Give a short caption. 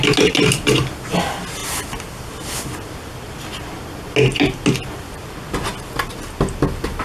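A paintbrush clicking and tapping against a watercolour paint box and its mixing wells as paint is picked up. The taps come in scattered groups.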